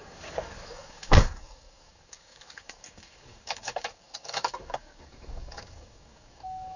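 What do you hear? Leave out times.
Handling noises inside a 2007 Chevrolet Avalanche's cab.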